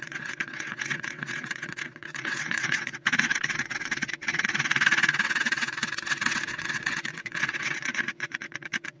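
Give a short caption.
A palette knife stirring and smearing thick wet paint on a textured mat.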